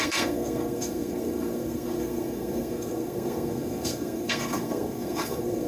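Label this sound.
spoon and bowl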